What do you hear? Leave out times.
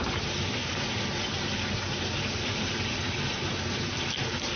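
A steady hiss of kitchen noise runs underneath, with a couple of light clicks of a utensil against a metal bowl.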